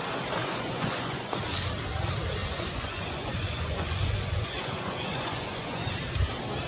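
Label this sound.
bird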